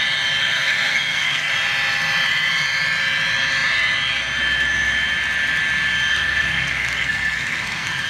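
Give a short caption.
Sound decoder of an Intermountain N scale Burlington Northern SD40-2 playing its EMD diesel engine sound through the model's small speaker as the locomotive runs.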